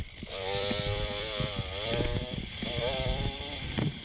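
Dirt bike engine revving up and down again and again while riding single track, with a few sharp knocks from the bike over the ground. The recording is played at double speed.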